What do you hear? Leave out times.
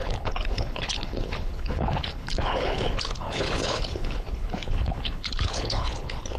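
Close-up eating sounds of noodles in soup taken with chopsticks.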